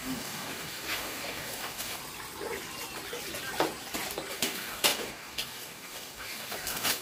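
Water running from a hose pipe into a plastic basin, with scattered splashes and light clicks as something is washed in the water.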